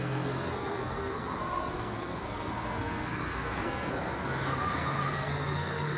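Street traffic noise: road vehicles running along a busy city avenue, with a steady low engine hum under an even roar.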